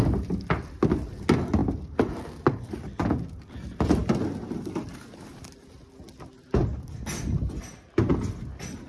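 Irregular knocks and thuds, coming a few to several a second with short gaps, as a large tarp is handled and hung across barn pens.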